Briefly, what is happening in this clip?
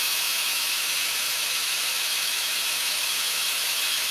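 Sawmill machinery running, including a band saw cutting lengthwise through a log, as a steady, loud, hiss-like din strongest in the high pitches.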